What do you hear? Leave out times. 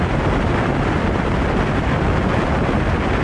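Loud, steady rush of wind and road noise from a car driving at speed, with wind buffeting the microphone.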